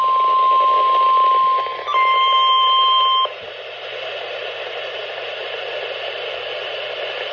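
NOAA Weather Radio 1050 Hz warning alarm tone from a Uniden weather radio's speaker, the signal that precedes a broadcast alert message. It is a steady single tone over radio hiss, dips briefly about one and a half seconds in, is then joined by two higher tones, and cuts off suddenly before the middle, leaving faint radio hiss.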